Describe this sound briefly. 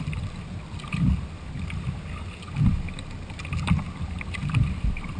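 Sea kayak being paddled on calm water.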